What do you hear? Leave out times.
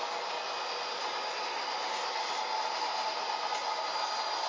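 Model diesel locomotive pulling flatcars around a layout's track: a steady mechanical whir of motor and wheels on the rails.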